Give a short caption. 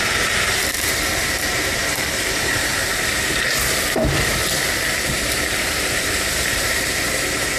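Steady, soft sizzling of hot eggplant stew left in the pot, broken by a few short knocks and scrapes of a silicone serving spoon against the pot and plate as it is dished out.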